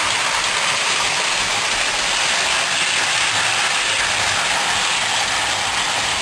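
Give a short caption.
Model trains running on a model railway layout: a steady crackly hiss of small wheels and motors on the rails.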